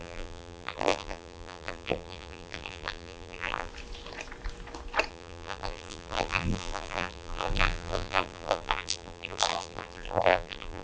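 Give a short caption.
Close-miked eating sounds: a person biting and chewing spicy stir-fried noodles and kielbasa sausage, with many irregular short wet smacks and clicks of the mouth.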